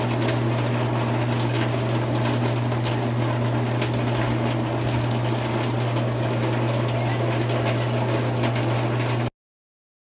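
Rain falling on corrugated metal roofs, an even hiss with many small pattering hits, over a steady low hum. It cuts off abruptly near the end.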